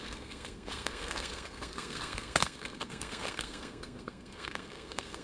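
Footsteps crunching through dry leaf litter and brush on a forest floor, uneven crackling with small twig snaps and one sharper snap about two and a half seconds in.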